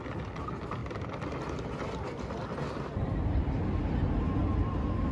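Busy shopping-street ambience: crowd chatter and footsteps, with a low rumble that grows louder about two and a half seconds in.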